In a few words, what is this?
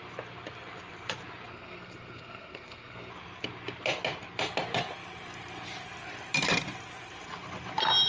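cooking pan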